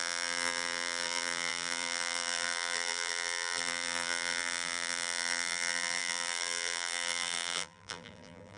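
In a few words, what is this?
tile saw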